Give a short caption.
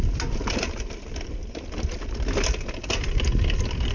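Mountain bike riding fast down a dirt trail: a steady rumble of wind on the microphone and tyres on the ground, with sharp knocks and rattles from the bike over bumps.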